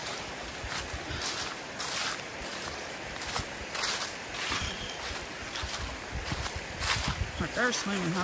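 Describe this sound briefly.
Steady rush of creek water, with irregular crunching steps and knocks on the trail throughout.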